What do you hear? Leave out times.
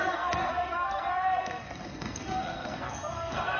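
Basketball being dribbled and bounced on a sports-hall floor during play, with players' shouts echoing in the large hall.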